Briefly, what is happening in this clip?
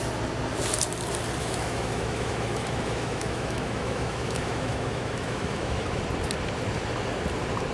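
Steady low drone of a passing motor barge's diesel engine, heard from across the river under a constant hiss of wind on the microphone, with a few faint clicks.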